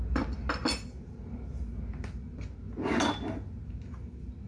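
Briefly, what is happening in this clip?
Parts of a disassembled Colt 1911 CO2 BB pistol being handled and set down on a tabletop.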